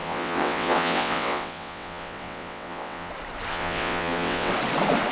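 Ocean waves washing in: a swell of surf about a second in, a quieter lull, then the wash building again toward the end.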